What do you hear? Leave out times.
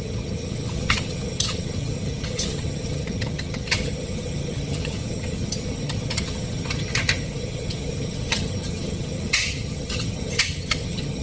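Plastic toy trucks handled by hand: scattered light clicks and knocks of plastic parts at irregular moments, over a steady low hum.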